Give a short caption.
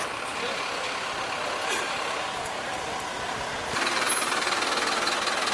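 Street ambience with a vehicle engine idling and faint voices in the background.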